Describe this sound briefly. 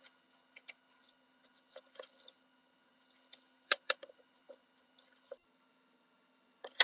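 Sharp clicks and small metallic clinks from needle-nose pliers and little metal jewelry findings, a crimp end and clasp, being pressed onto a braided leather cord.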